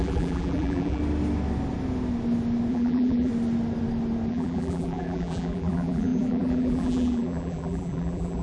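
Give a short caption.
Dennis Trident 2 double-decker bus's diesel engine heard from inside the saloon.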